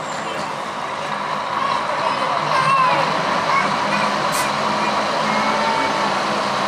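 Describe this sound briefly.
Busy city street noise: traffic and a lorry running at roadworks, with passers-by talking.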